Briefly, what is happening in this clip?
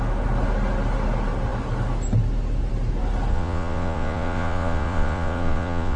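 Car engine idling with a high-pitched whir from a worn clutch release (throw-out) bearing while the clutch pedal is held down, the noise the mechanics confirm as a failing release bearing.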